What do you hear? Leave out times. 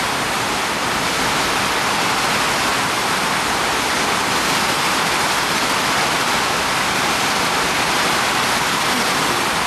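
Bow wave of a large ship's hull: a steady rush and splash of water, swelling and easing slowly.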